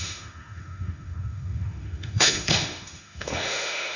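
Steambow AR-6 Stinger repeating pistol crossbow firing once, about two and a half seconds in: a sharp snap followed a fraction of a second later by a second crack. A softer rustling scrape follows near the end.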